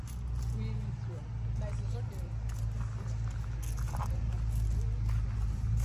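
A steady low rumble that grows slowly louder, with faint voices of people nearby.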